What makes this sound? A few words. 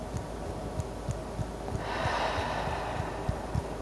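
chest tapping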